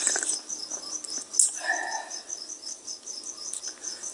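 Field crickets chirping steadily in an even rhythm, about four chirps a second, with one sharp click about one and a half seconds in, the loudest sound.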